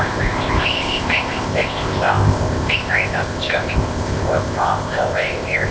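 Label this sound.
PA announcement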